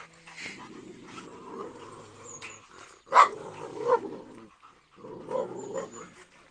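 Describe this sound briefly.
Growling in a standoff between a ginger cat and two dogs, a German Shepherd and a white dog.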